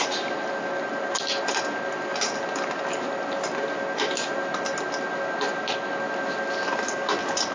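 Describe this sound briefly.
Scattered light clicks and taps of metal parts being handled as the shield cap of a probe station is set over its opening.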